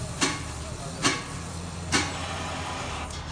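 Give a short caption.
Gas welding torch hissing steadily.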